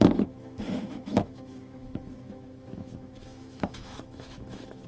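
Small jars of shimmer pigment being handled: a cluster of knocks and scrapes near the start, then a few single clicks and taps as a jar's screw lid is turned and the jars are set down.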